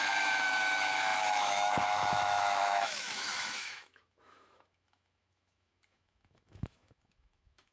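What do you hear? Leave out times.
Hot-air brush hair dryer running at full speed, a steady high whine over a rush of air, while its heating element overheats and glows.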